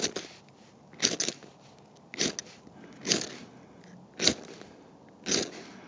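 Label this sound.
ferro rod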